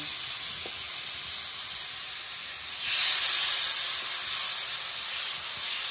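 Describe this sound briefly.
Seasoned chicken breast fillets sizzling on a hot, oiled cast-iron griddle over a wood fire.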